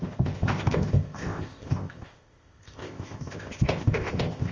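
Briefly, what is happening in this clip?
Rapid thumps and scuffling of running feet as a pomsky dog tears around the house with the zoomies.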